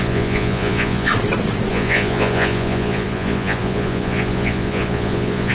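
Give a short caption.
Close-miked mouth sounds of someone chewing corn on the cob coated in seafood-boil sauce.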